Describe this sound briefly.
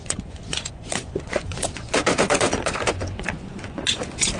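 Irregular sharp metallic clicks and clinks of wire cutters and pliers working on a sheet-metal light fixture, snipping wires and prying parts loose.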